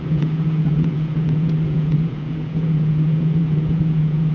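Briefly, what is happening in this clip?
Steady drone of an airliner's engines heard inside the passenger cabin, with a constant low hum.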